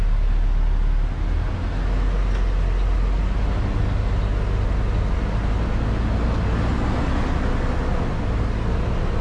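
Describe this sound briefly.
Heavy-duty tow truck's diesel engine running from inside the cab while it tows a truck.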